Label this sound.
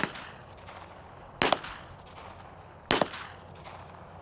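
pistol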